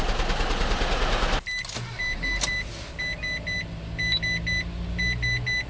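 Exhaust of a Mitsubishi Pajero Mini's small turbocharged engine running at idle, heard close at the tailpipe. The owner suspects an idle fault in the idle air control valve or mass airflow sensor. About a second in it cuts to the quieter engine hum inside the cabin, where a dashboard chime beeps in quick sets of three, about once a second.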